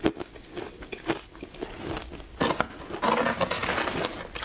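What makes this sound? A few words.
ice eating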